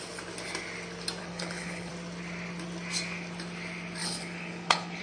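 Sugar syrup simmering with parwal in a steel saucepan: soft, faint bubbling over a steady low hum. One sharp metallic clink near the end, as a steel slotted spoon knocks against the pan.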